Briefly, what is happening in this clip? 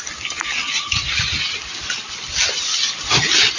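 Goat kids feeding on fresh grass at a rack: scattered rustling and tearing of grass stalks and chewing, with a steady high hiss behind.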